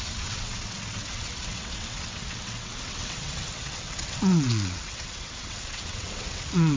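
A man eating gives two falling "mmm" hums of enjoyment, about two seconds apart in the second half, over a steady background hiss and low hum.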